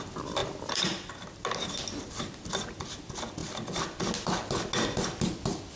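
Collet nut being turned by hand on a spindexer, closing a 20 mm collet on a steel screw: an irregular run of small metal clicks and scraping.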